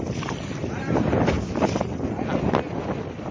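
Wind buffeting the microphone over a steady low rumble from a boat at sea, with a sharp click about two and a half seconds in.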